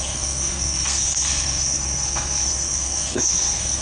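Insects chirring in a steady high-pitched chorus, with two faint clicks partway through.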